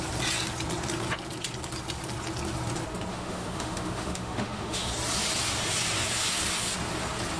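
Eggs and oil frying on a hot flat-top steel griddle. A loud sizzle bursts up about four and a half seconds in as beaten egg is poured onto the oiled surface, over a steady low mechanical hum and light clicks of utensils on the steel.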